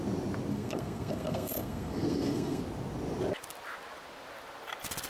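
Tools handled on a wooden bench: a sharp metallic clink about one and a half seconds in, then near the end a short run of rapid, even clicks from a ratcheting screwdriver being turned.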